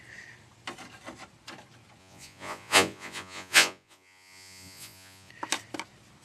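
Handling noise: a few sharp clicks and knocks, the two loudest about two and a half and three seconds in, with smaller ones near the end.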